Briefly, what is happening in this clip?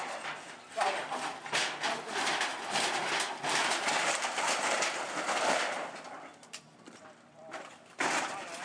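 A wood-and-corrugated-metal shack being pulled down: wooden poles and boards cracking and splintering and metal sheets rattling and crashing, in several long bursts.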